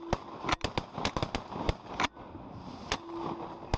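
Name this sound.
impacts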